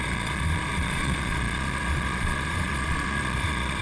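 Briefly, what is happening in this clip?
Electrofishing boat's motor and generator running steadily: an even drone with several steady high whining tones over a low rumble.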